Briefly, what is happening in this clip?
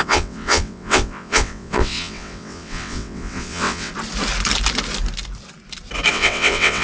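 Hand tools working wood: scattered sharp knocks.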